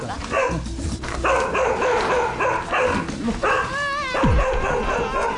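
A dog barks repeatedly and without let-up, a quick run of short barks about twice a second. It is alarm barking at a stranger in the house, which the trainer reads as fearful rather than aggressive.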